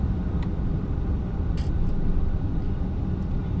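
Steady low road and engine rumble inside a moving SUV's cabin, with a brief hiss about two seconds in.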